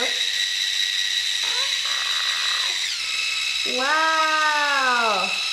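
Rechargeable electric spin scrubber running unloaded, its brush head spinning in the air: a steady high-pitched motor whine that shifts lower about three seconds in.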